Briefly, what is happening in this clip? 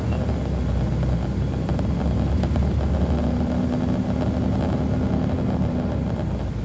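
Caterpillar C13 ACERT diesel engine of an MCI D4500CL coach, heard from inside the bus while it is under way. The engine note climbs.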